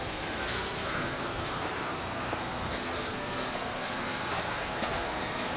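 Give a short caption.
Outdoor ambience: a steady background hiss with scattered faint bird calls and faint distant voices. A low steady hum runs underneath.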